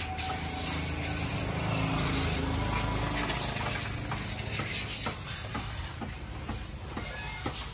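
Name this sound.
pressure washer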